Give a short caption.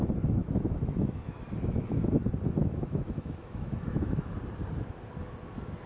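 Wind buffeting the camera microphone.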